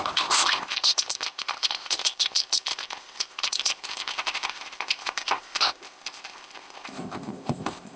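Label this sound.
ratchet wrench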